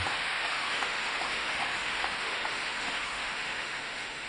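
Audience applauding, a sustained round of clapping that slowly dies away toward the end.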